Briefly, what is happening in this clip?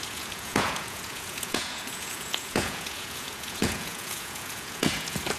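Axe strikes splitting firewood on a wooden chopping block.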